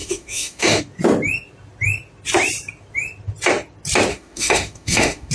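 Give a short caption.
Kitchen knife chopping raw potatoes on a plastic cutting board.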